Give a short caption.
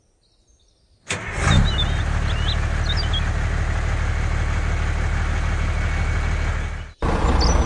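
Birds chirping in a few short bursts.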